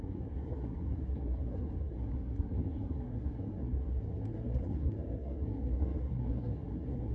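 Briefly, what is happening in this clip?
Nankai 8000-series electric train running on the rails, heard from inside the front car: a steady low rumble of wheels on track, with a few faint clicks.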